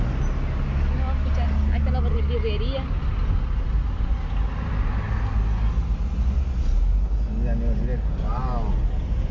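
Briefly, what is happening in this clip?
Car driving slowly in town, heard from inside the cabin: a steady low rumble of engine and road noise with a hiss above it.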